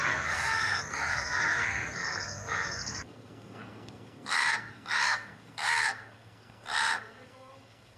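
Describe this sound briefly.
A dense chorus of many house crows calling over one another.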